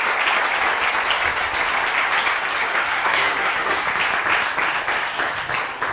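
Audience applauding: dense, sustained clapping that starts to die away near the end.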